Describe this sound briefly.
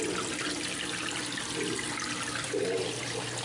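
Aquarium filter return splashing and trickling into the tank water, with a steady low hum underneath.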